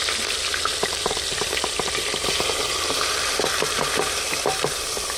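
Oil with cumin seeds sizzling and spitting in an aluminium pressure cooker as chopped onion, ginger and garlic are tipped in. There is a steady frying hiss, and a cluster of sharp clicks from about three to four and a half seconds in.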